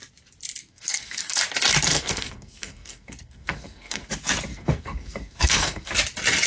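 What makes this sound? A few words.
foil wrapper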